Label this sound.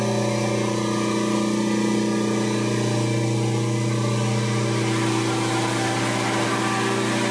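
diesel generator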